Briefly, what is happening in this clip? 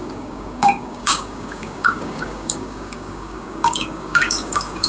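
About ten small wet ticks and taps, spread out, a few with a brief high ring, from a fine paintbrush working alcohol ink on a resin print in a plastic tray.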